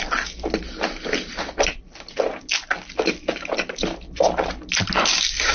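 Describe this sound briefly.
Crisp crunching and chewing of honey-glazed fried chicken, bitten and eaten in irregular crackling mouthfuls. There are louder bursts of crunching several times.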